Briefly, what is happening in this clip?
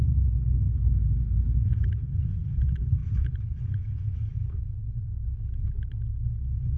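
Steady low rumble of a vehicle moving along a snow-covered street, picked up by a vehicle-mounted action camera.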